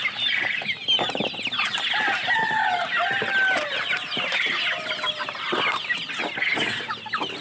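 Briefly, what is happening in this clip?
A large flock of young native chickens clucking and cheeping continuously in a dense chatter.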